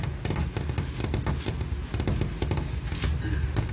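Irregular light clicks and taps, several a second, over a steady low rumble.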